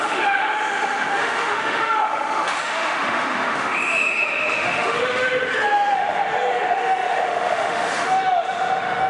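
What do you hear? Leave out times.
Hockey spectators shouting and calling out continuously, many voices overlapping, with occasional knocks of puck and sticks against the boards.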